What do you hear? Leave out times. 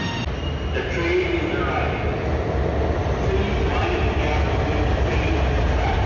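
Electric metro train at an elevated station platform.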